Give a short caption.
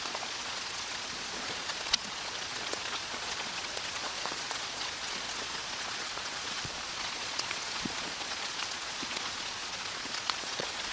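Steady rain falling, with many scattered sharp drop ticks.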